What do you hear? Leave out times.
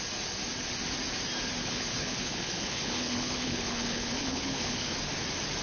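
Chana roasting machine running: a steady, loud hiss and rumble from its furnace and turning roasting drum.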